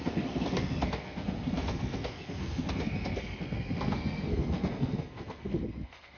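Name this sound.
train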